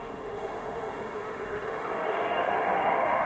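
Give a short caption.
Light turbine helicopter with an open lattice tail boom flying low overhead.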